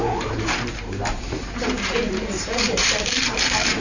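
Indistinct chatter of several students talking in a classroom, with a burst of rustling noise in the last second and a half.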